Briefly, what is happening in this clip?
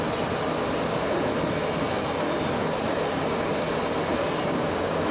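Traub A25 automatic lathe running while machining valve guides: a steady, loud, dense machine noise with no distinct strokes or rhythm.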